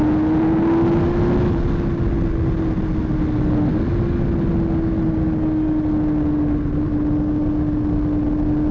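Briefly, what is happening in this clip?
Suzuki GSX-R1000 sport bike's inline-four engine running hard under way.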